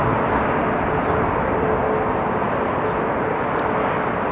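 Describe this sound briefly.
Twin-engine jet airliner's engines at takeoff thrust.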